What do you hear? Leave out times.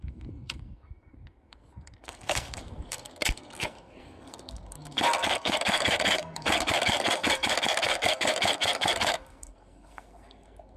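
Airsoft rifles firing: scattered single shots and rapid full-auto strings of sharp cracks.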